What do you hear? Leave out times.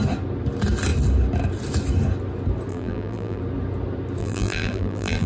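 Kitchen knife slicing onion on a ceramic plate, the blade clicking against the plate in irregular, scattered strikes.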